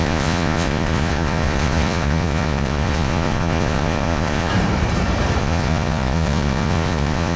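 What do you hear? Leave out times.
Union Pacific manifest freight train's cars rolling past in a steady rumble, with the clickety-clack of wheels over the rail joints.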